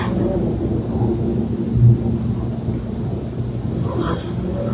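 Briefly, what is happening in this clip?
A steady low mechanical hum, with a few faint short breathy sounds over it.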